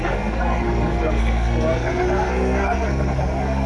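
Indistinct talk over a steady low mechanical hum.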